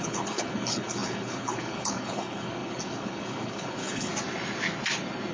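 Raccoons eating dry dog food kibble from dishes: scattered crunches and clicks, the sharpest about five seconds in, over a steady low hum.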